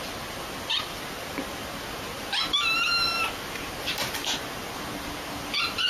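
A kitten mewing in short high-pitched calls: one about half a second in, a longer wavering run of mews around two and a half seconds in, and two more near the end, with a few light clicks between.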